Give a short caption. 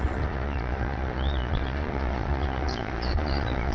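Small birds chirping here and there in short, high calls over a steady low rumble.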